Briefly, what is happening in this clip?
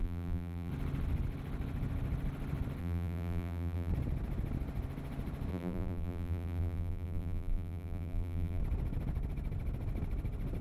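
Helicopter engine and rotor heard from inside the cabin.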